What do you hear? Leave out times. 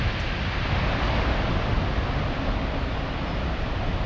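Steady roar of Niagara's Horseshoe Falls: an even rushing noise with a heavy low rumble.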